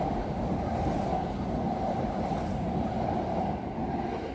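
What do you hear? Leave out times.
Electric commuter train passing close on the adjacent track.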